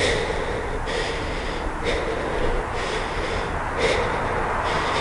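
Heavy human breathing: loud breaths in and out through the mouth, a new one starting about every second.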